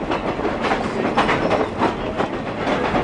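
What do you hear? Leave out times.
Excursion train rolling along the track, heard from an open-sided passenger car: a steady rumble of wheels on rail with irregular clicks and clatter.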